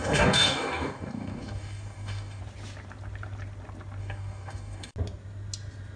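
Coconut milk poured from a glass bowl into a pan of simmering fish curry, a splashing pour in the first second, then the curry bubbling with light crackles over a steady low hum.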